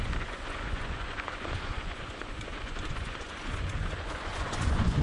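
Wind rushing over the microphone of a camera carried on a moving bike: a steady low rumbling noise with a few faint rattles from the rough trail.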